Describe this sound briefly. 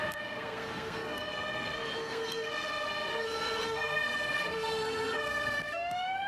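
Belgian emergency-vehicle sirens: a two-tone horn alternating high and low.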